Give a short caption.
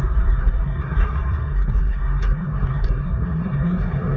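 Nissan Skyline R33 GT-R's twin-turbo straight-six running hard on track, heard from inside the cabin.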